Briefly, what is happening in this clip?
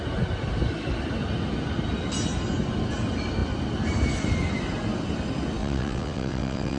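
209-series electric commuter train pulling out of the platform, rumbling over the rails with thin wheel squeal and whining tones that rise and fall. A few short sharp sounds cut in along the way.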